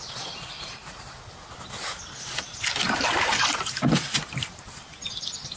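Canoe paddle stroke: a swish of water as the blade pulls through about two and a half seconds in, followed by a few sharp knocks. Faint bird chirps come a little later.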